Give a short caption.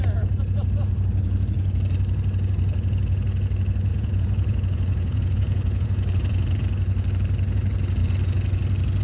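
ATV engine running under changing throttle.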